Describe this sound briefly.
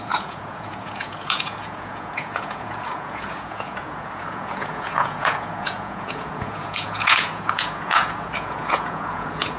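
Pre-cut pieces of a pull-back toy plane kit being pressed and slotted together by hand: irregular small clicks, crackles and creaks.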